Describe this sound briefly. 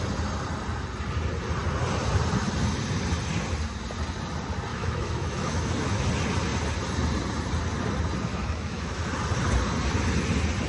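Ocean waves washing in as a steady rush, with wind rumbling on the microphone.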